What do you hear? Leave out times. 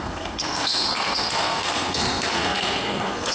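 Table tennis rally.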